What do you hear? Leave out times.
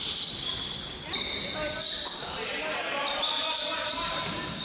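A basketball bouncing on a wooden court in a large, echoing sports hall, with players' and onlookers' voices calling throughout.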